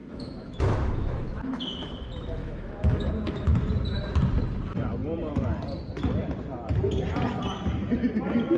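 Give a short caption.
Live basketball play on a hardwood gym court: the ball bouncing, short high sneaker squeaks, and voices calling out, all echoing in the large gym.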